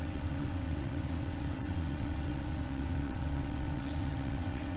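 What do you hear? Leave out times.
Steady drone of a large vessel's engine machinery: a deep, unchanging hum with several steady higher tones above it. A few faint clicks sound over it.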